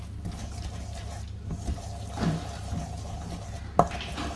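A spatula stirring and scraping butter icing in a stainless steel mixing bowl, with one sharp click about four seconds in.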